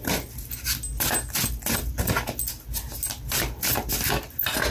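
A deck of cards being shuffled by hand, with quick, irregular flicks and slaps as packets of cards are lifted and dropped against each other.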